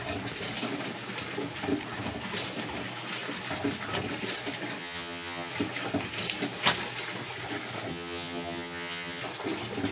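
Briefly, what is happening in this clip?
Plastic drinking straws rustling and clicking lightly as they are bent, bundled and tied.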